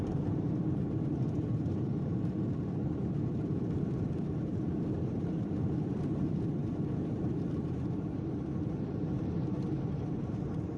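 Steady, loud rumble of a jet airliner's engines and landing roll heard inside the cabin, just after touchdown as the plane slows on the runway.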